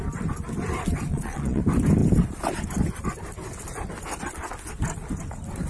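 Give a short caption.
Kangal dogs growling while they wrestle, in rough low bursts that swell and fade several times, with paws scuffing and clicking on dry dirt.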